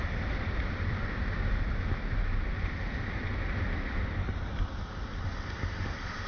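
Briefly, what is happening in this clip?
Wind rushing over the microphone together with the scrape of skis on icy, hard-packed snow during a downhill run.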